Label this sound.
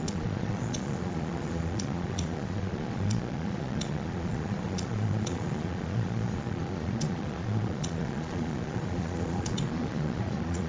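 clicking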